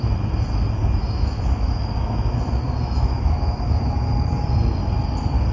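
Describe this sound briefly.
Steady chorus of insects, such as crickets, keeping up a continuous high pulsing trill, over a low rumble.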